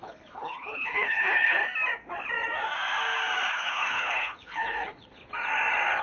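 Week-old chicks peeping in quick, high, falling cheeps, with a long harsh call from an adult chicken lasting about two seconds midway and a shorter one near the end.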